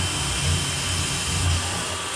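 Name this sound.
power drill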